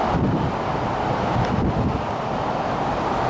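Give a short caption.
Wind buffeting the microphone, in gusts, over a steady rushing noise from a ship under way.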